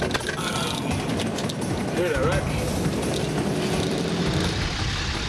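Steady street traffic noise with scattered clicks, and a brief voice about two seconds in.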